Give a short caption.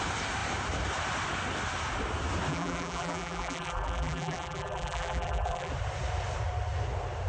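Boeing 747-8F's four GEnx jet engines at takeoff thrust.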